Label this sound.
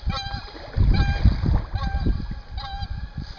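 goose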